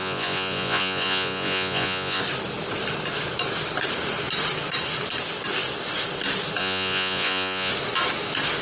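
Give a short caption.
Shrimp simmering in a fish-sauce, garlic and chili glaze in a pan over low heat: a steady sizzle with sharp, irregular pops and crackles scattered through it.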